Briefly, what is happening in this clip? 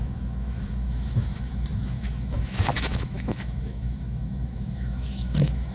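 A steady low hum.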